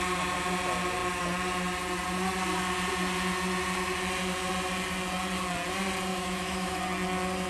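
Steady mechanical drone: a constant low hum with a hiss over it, unchanging throughout.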